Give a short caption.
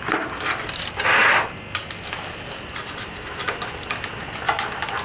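Pizza-cutter wheel rolling through a baked pizza and scraping on the wooden cutting board beneath, with many small clicks.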